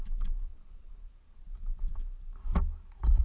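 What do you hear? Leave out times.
Uneven low rumbling with scattered knocks and clicks on a helmet-mounted camera's microphone, from wind and handling. No engine is running.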